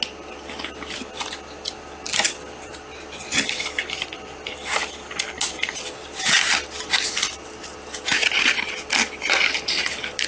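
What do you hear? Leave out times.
Trading cards being handled by hand: soft, irregular rustling and sliding of card stock, broken by small sharp clicks and snips.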